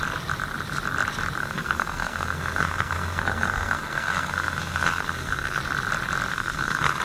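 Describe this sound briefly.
Steady running noise of a bicycle on the move: a continuous whir with a fine, rapid rattle.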